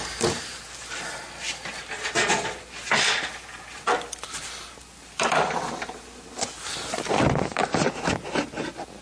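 Hands setting down and handling boxes of 8mm rifle cartridges on a table: a series of scattered knocks, clicks and rubbing, with the loudest cluster of knocks about seven and a half seconds in.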